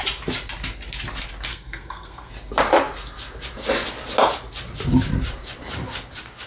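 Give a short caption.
A pet dog making a few short sounds.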